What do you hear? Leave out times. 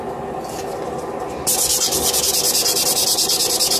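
Hand nail buffer rubbed in quick back-and-forth strokes across an acrylic nail to smooth it out.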